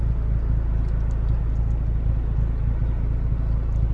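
Steady low rumble of a car's engine idling, heard inside the cabin.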